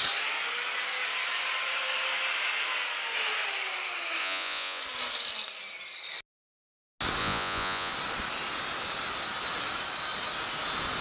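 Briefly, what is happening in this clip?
Handheld angle grinder cutting into a wall: loud steady grinding with a high motor whine.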